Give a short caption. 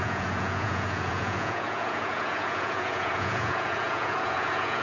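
Monster truck's engine running steadily as the truck drives.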